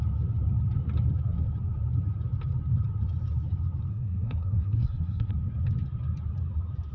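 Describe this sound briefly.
Low rumble of a car's engine and tyres heard from inside the cabin.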